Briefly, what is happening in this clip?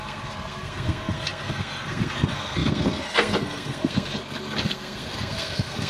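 Sumitomo mini excavator's diesel engine running steadily while the bucket hauls a load of wet mud and clods up out of a water-filled trench.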